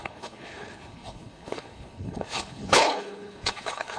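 A dehumidifier pan being handled: scattered light knocks and clicks, with one louder knock about three seconds in that rings briefly.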